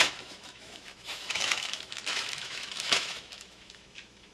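Clear plastic packaging bags crinkling and rustling as they are handled in a cardboard box, with a sharp crackle near the start and another about three seconds in, quieter near the end.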